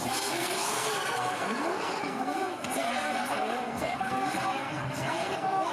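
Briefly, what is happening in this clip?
Two drift cars, a Nissan GT-R and a Mazda RX-7, running in tandem at high revs, their engine notes rising and falling as they slide. Their tyres squeal and skid throughout.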